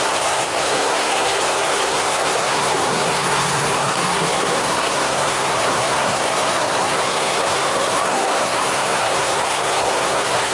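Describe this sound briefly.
Shallow river running fast over a rocky riffle.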